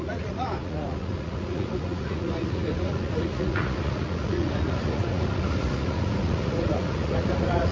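Steady low hum of factory machinery in a timber-processing hall, with people talking underneath.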